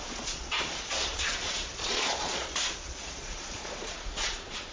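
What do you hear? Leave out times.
Irregular footsteps, scuffs and knocks on old wooden floorboards as people step up from the entrance into the house.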